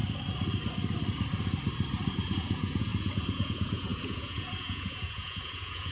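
A vehicle engine running steadily, a low fast throb that eases off a little near the end.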